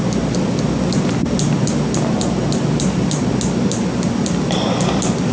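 Miniature scissors snipping open and shut over and over: a run of light, even clicks, about three or four a second.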